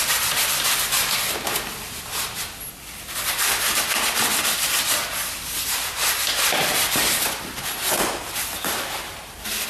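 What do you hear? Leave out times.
A cloth rag scrubbed hard back and forth over a dirty motorcycle seat, a steady rasping rub in long stretches broken by short pauses.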